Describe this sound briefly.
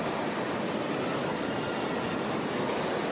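Loud, steady rushing noise of factory machinery.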